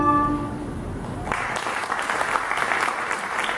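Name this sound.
applause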